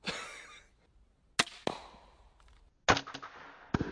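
EK Archery Cobra Adder crossbow with a 180 lb limb firing: two sharp snaps of the string releasing close together about one and a half seconds in. Near the end come two louder sharp pops with a ringing tail, soda cans bursting as the bolts hit them.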